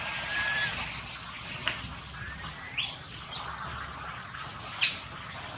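Birds chirping: a handful of short, sharp high chirps and whistles over a steady outdoor hiss, the loudest about four and a half seconds in.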